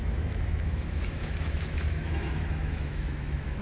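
Steady low outdoor rumble, with a few faint rustles as lettuce leaves are handled.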